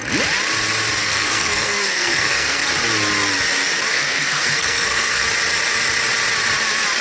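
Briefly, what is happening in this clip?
Angle grinder grinding off a broken hardened screw extractor (easy-out) stuck in a brass plug in a steel valve block.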